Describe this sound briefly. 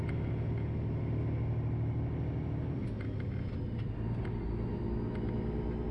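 Freightliner Classic XL semi-truck's diesel engine running steadily, heard from inside the cab as the truck moves slowly.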